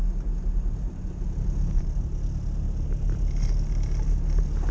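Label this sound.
van engine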